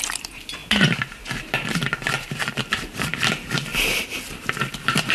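Irregular rustling with light clicks and taps as things are handled by hand, starting about half a second in.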